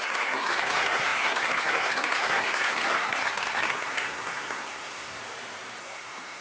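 Audience applauding, dense clapping that eases off about four and a half seconds in and fades away.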